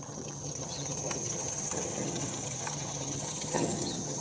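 Open-air background at a reservoir: a steady high hiss with a few short bird chirps, and a brief thump about three and a half seconds in.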